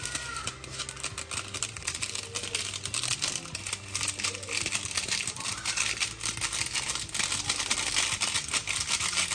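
Plastic seasoning sachet crinkling in a hand, a dense run of rapid small crackles, as it is torn open and squeezed out over a pot of boiling broth.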